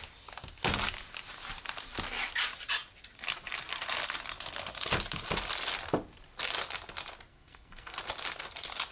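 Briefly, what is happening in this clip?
Clear plastic protective bag crinkling and rustling as a laptop is handled and pulled out of it.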